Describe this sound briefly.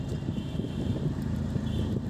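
Steady rumble of a moving vehicle on a city road, engine and road noise mixed with passing traffic.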